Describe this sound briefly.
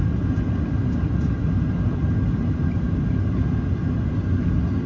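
Steady cabin noise inside a Boeing 737-800 on descent: the drone of its CFM56 turbofan engines and the rush of airflow, heavy in the low end, with a faint steady whine above it.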